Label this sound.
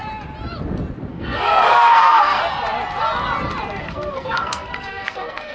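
cheering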